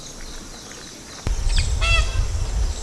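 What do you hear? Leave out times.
Outdoor ambience.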